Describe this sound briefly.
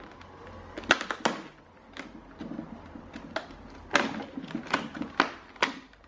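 Rigid clear plastic blister packaging being pried open with a flat-head screwdriver: irregular sharp clicks, snaps and crackles of the plastic as the clips are forced apart.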